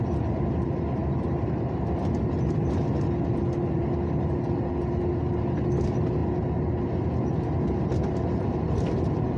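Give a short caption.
Steady engine and tyre noise of a vehicle driving along a highway, with a constant hum.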